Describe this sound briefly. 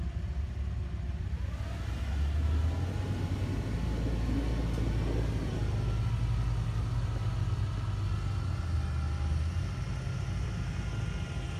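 An old Ford pickup's engine revs up and down as the truck churns through a mud hole and climbs out.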